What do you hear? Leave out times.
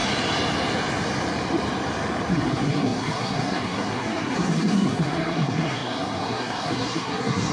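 Eurofighter Typhoon's twin EJ200 turbofan engines running at taxi power: a steady jet rush.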